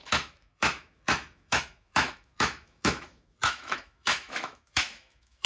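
Rapid repeated blows, about thirteen in all at roughly two a second, smashing an SMF-3RDEA1 microwave fan motor and its plastic housing on a concrete floor. Each blow is a sharp impact that dies away quickly.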